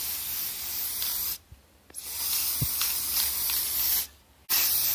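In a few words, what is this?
spray can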